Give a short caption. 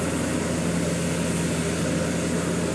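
Zoomlion EH100E rice combine harvester running steadily while cutting and threshing rice, its engine and threshing machinery making a continuous drone with a low, even hum.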